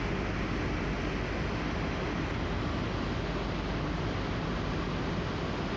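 OLI MVE 1200/075 three-phase electric vibrator motor (750 rpm) running, a steady low noisy hum that does not change.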